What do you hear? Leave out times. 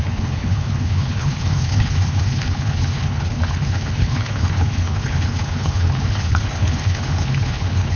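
Coated chicken breast pieces deep-frying in a pan of hot oil.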